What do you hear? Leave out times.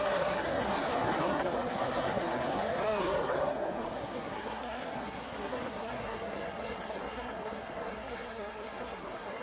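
Long Island Rail Road electric multiple-unit train approaching and passing close by.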